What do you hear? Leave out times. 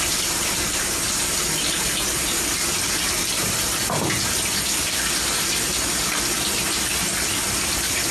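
Tap water running steadily onto a plastic cutting board as a squid is rinsed and rubbed by hand, with a few short knocks.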